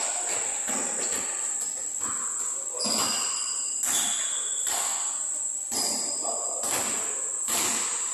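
Basketball court sounds: scattered thumps and a few short sneaker squeaks over a steady high-pitched buzz.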